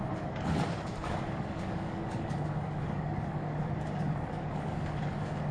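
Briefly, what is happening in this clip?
Interior sound of a Scania L113CRL bus's rear-mounted 11-litre six-cylinder diesel as the bus pulls away and drives on.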